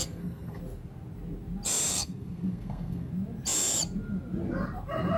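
Scops owl (celepuk) chicks giving three short, loud hissing begging calls, about two seconds apart, during feeding.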